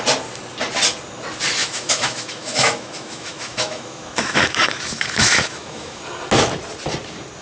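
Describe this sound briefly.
Irregular knocks, clicks and rustles of things being handled close to the microphone, a dozen or so sharp ones scattered among softer rustling.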